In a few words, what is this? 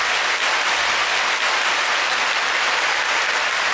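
audience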